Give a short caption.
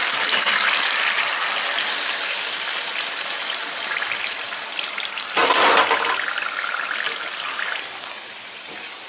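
Spiced batter-coated chickpeas deep-frying in hot oil in a kadai.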